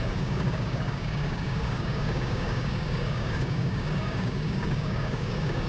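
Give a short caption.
Railroad motorcar (speeder) running steadily along the track: a constant engine note with the rumble of its wheels on the rails.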